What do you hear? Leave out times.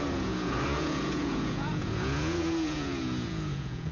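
Yamaha YZF-R125 single-cylinder four-stroke with an aftermarket Mivv GP exhaust, idling.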